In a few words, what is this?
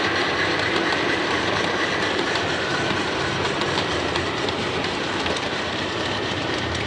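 model train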